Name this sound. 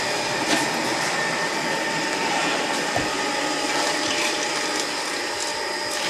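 hammer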